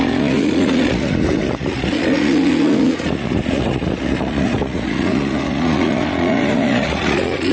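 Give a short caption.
Dirt bike engine revving up and down over and over as the bike is ridden up a steep, rutted slope, its pitch rising and falling with the throttle.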